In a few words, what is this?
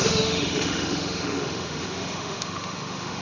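engine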